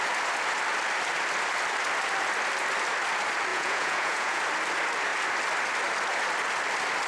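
Concert audience applauding steadily, a dense, even clapping that neither swells nor fades.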